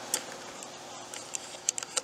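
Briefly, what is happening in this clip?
A vehicle going by.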